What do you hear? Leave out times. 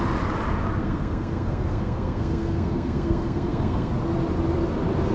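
City street traffic: motor vehicles passing.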